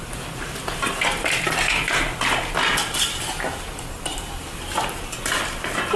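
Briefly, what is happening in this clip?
Scattered light clicks and clatters of small plastic toys and claws on a hard tile floor as a puppy and a baby monkey scuffle over them.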